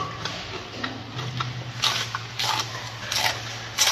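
Gorilla chewing a mouthful of lettuce, crisp wet crunches coming about three every two seconds from about two seconds in, over a steady low hum.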